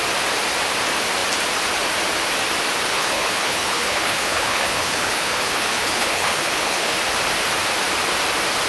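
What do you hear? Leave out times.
Intense, constant rain falling on mango, papaya and other tree leaves: a steady, even hiss with no single drops or other sounds standing out.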